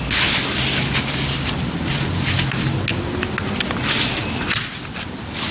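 Screwdriver tightening the small metering-lever screw in a Stihl TS350/TS360 carburettor: faint scraping and rubbing with a few small clicks, the sharpest about three-quarters of the way in.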